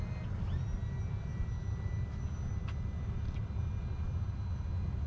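Boat's Yamaha outboard engine running steadily, a deep, even rumble.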